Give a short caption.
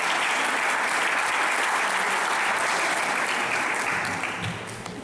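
Audience applauding.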